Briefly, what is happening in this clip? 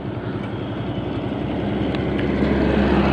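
Yamaha FZ-S V2.0's single-cylinder engine running at idle as the bike rolls to a stop.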